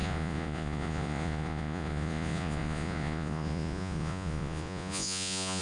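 Lisbon Metro train running with a steady low rumble as it slows into the station, then a short burst of air hiss about four and a half seconds in as it comes to a stop.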